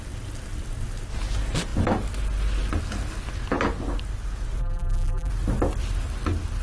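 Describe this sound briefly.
Chicken legs sizzling in bubbling sauce in a frying pan, with a metal ladle knocking against the pan a dozen or so times as the sauce is spooned over them.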